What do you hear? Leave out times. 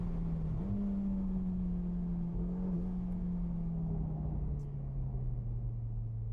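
Ferrari Roma Spider's 3.9-litre twin-turbo V8 heard from the open cockpit while driving. The engine note sinks as the revs drop.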